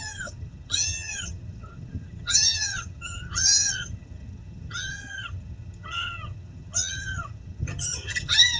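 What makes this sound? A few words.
kitten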